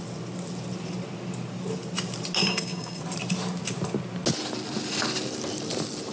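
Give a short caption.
Steel pestle pounding and scraping in a stainless steel mortar bowl: soft taps and grinding.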